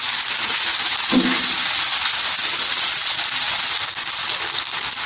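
Halved pisang lilin bananas frying in margarine in a nonstick pan: a steady sizzle with fine crackles.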